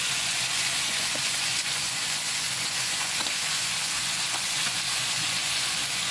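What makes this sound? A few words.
frying pan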